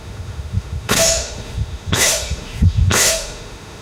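Fully regulated PCP air rifle firing four shots about a second apart. Each is a sharp crack with a short ringing note after it.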